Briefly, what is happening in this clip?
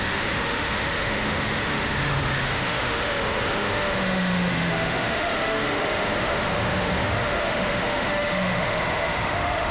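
An NHRA nitro Funny Car's supercharged V8 engine running very loud, heard from inside the cockpit.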